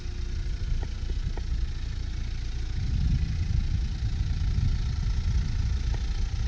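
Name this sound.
diesel engine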